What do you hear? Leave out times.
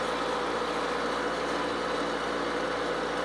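1955 Farmall Cub's four-cylinder flathead engine running steadily as the tractor pulls a drag harrow over gravel.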